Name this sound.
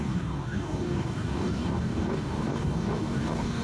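motorcycle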